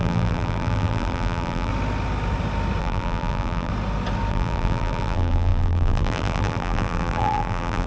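Vehicle engines running steadily during a recovery pull on a truck stuck in gravel, with a thin steady whine over the first five seconds. The engine noise grows a little louder from a bit past the midpoint.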